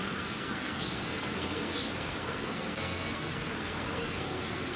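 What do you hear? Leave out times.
Steady outdoor background noise with a handful of short, faint bird chirps scattered through it and a faint thin high insect tone.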